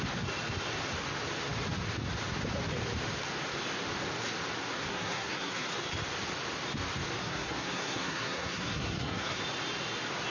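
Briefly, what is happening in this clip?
Steady room hiss, like a fan running, with a few low muffled bumps and faint murmurs scattered through it.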